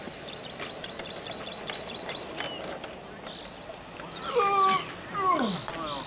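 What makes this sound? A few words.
birds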